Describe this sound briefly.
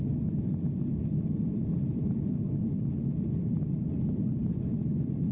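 Steady rumble of a Boeing 737's jet engines heard inside the passenger cabin as the airliner taxis.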